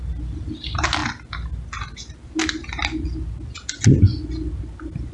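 Light clicks and rustles of small metal regulator parts being handled and set down on a cluttered workbench, with one sharper knock about three and a half seconds in.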